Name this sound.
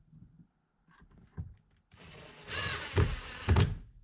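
impact driver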